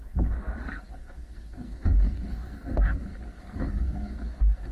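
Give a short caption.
Water rushing and splashing along the hull of a wooden wa'apa outrigger canoe under sail, over a constant low rumble.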